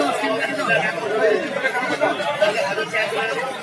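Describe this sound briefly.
Many voices talking at once.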